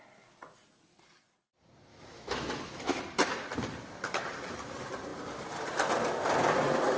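Steady outdoor rushing noise that swells after a brief gap, with a few sharp knocks a couple of seconds in.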